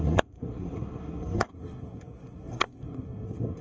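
Three sharp hammer strikes on a beach rock nodule, about a second apart, splitting it open to look for a fossil inside.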